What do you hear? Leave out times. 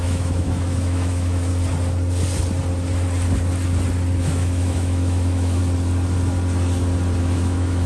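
Small motorboat's engine running with a steady low drone under way, with wind buffeting the microphone.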